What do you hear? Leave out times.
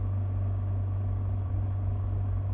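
Yuwell 7A-23D electric suction apparatus running with its pressure regulator at full, its pump giving a steady, even hum while it holds a vacuum on the gauge.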